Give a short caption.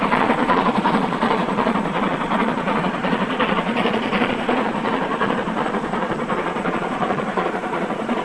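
Harz narrow-gauge steam locomotive hauling a train of coaches.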